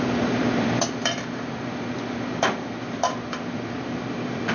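Metal kitchen tongs and a stainless steel mixing bowl clinking as salad greens are plated: about five sharp, separate clinks over a steady low hum.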